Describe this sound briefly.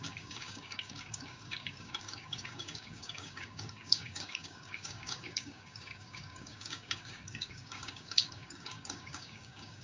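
Thin stream of tap water trickling into a bathroom sink while a cat laps at it, making faint, irregular drips and splashes, a few of them louder.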